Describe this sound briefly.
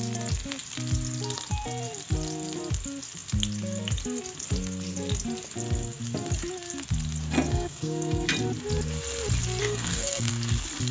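Sliced shallots, garlic, chillies and galangal frying in hot oil in a wok: a steady sizzle, stirred now and then, with a few sharp knocks of the utensil against the pan.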